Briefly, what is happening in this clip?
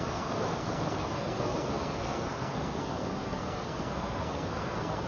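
Steady rush of river water tumbling over rock cascades and rapids.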